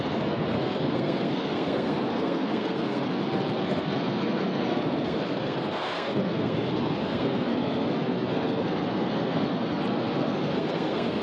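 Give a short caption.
Loud, steady rush of wind buffeting the microphone of a camera mounted on a hang glider in flight.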